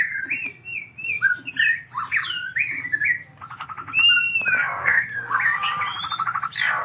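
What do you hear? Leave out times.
White-rumped shama singing: a long run of varied phrases of clear whistles, pitch glides and harsher notes, broken by short pauses.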